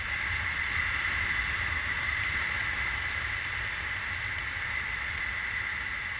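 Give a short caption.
Steady wind rushing over a helmet camera's microphone during a parachute descent under an open canopy, with a low rumble and a higher hiss and no other distinct events.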